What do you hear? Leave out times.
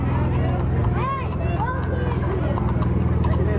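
Shod horses' hooves clip-clopping at a walk on asphalt, over a steady low hum and voices from the crowd.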